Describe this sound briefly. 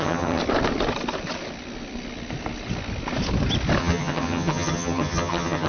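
Electric mountain bike riding downhill over gravel and rocky trail: tyres crunching and the bike rattling over stones and roots, with heavy low rumble on the microphone.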